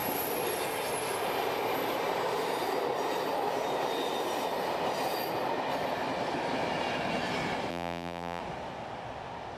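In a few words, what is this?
train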